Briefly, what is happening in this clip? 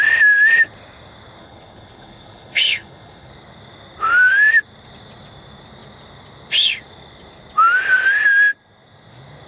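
A person whistling at a deer.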